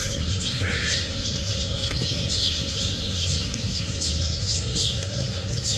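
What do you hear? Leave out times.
Birds chirping faintly over a low steady hum.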